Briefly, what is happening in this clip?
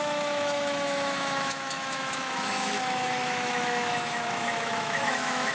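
Fire truck siren winding down, a tone with overtones that falls slowly and steadily in pitch and fades, over the truck's engine running.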